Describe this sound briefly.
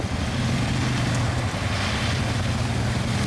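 ATV engines running steadily, a constant low engine hum, over a steady rush of noise from the riders splashing through the river.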